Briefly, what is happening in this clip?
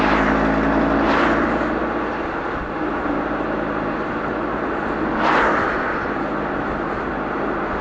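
Audi TT RS's 2.5-litre turbocharged inline-five running through its stock sport exhaust with the valves open, heard at the tailpipes while driving. It cruises at a steady drone.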